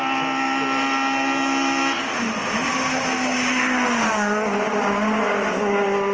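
Volkswagen Golf 16V hill-climb race car's four-cylinder engine running hard at high revs. The pitch drops about two seconds in, sweeps as the car passes close about three and a half seconds in, then holds steady again.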